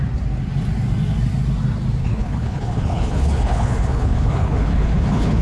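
Car driving on a town road, heard from inside the cabin: a steady low rumble of engine and road noise with a light hiss.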